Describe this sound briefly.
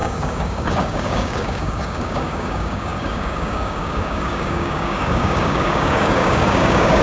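Long freight train of covered wagons passing at speed, its wheels rolling and clicking over the rail joints.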